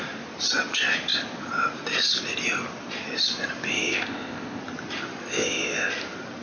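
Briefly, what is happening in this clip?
A man whispering, with sharp hissy s-sounds and no clear voiced words.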